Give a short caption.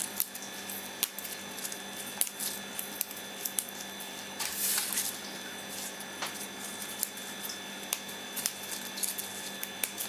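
Fresh flat-leaf parsley being plucked from its stems by hand: a run of small crisp snaps and leaf rustles, with sprigs dropping onto a wooden cutting board. A steady hum sits underneath.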